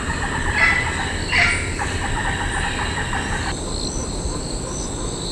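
Insects trilling: a steady high drone together with a fast pulsing trill that cuts off suddenly a little past halfway. Two brief chirps stand out, about a half and one and a half seconds in.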